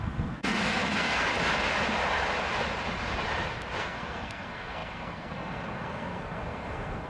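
Train passing at speed: a loud rush of wheel-on-rail noise that starts abruptly about half a second in and dies away over the next few seconds, leaving a fainter steady rumble.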